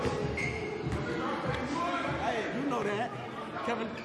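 Several people's voices talking and calling out indistinctly, echoing in a large gym hall.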